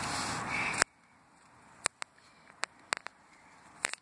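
Rubbing and rustling on a handheld phone's microphone that cuts off suddenly about a second in, followed by a few faint scattered clicks and ticks.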